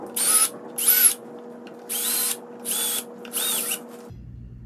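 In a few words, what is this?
drill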